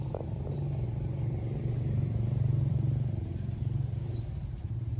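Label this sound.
vehicle engine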